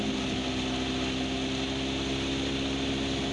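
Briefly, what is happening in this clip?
Hudaibiah wheat thresher running steadily at work speed: a constant mechanical hum whose pitch wavers slightly, over the whirr of its drum and sifting fan.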